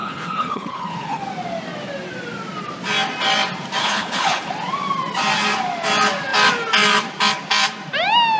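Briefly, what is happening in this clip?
FDNY fire truck responding with a mechanical siren that repeatedly winds up quickly and coasts down slowly in wails.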